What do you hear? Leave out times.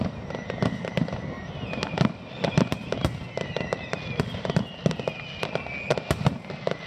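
Fireworks display.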